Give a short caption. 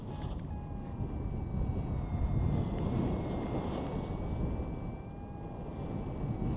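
Wind rushing over the microphone of a paraglider pilot's camera in low flight.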